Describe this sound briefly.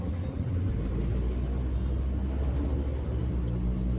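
Auto rickshaw's small engine running under way with a steady low drone, heard from on board in street traffic.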